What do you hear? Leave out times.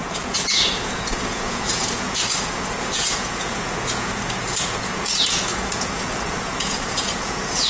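A hand vegetable peeler scraping strips of skin off a raw green mango in short, irregular strokes.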